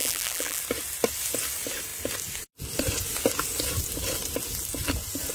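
Chopped garlic and chili sizzling in hot oil in a large pan, stirred with a metal spatula that taps and scrapes the pan about three times a second. The sound cuts out for an instant about halfway through.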